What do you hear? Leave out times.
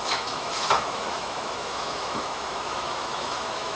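Kitchen clean-up: scattered light knocks and clicks of utensils and containers being handled and put away.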